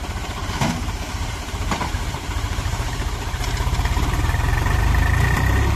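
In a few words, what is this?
tractor engine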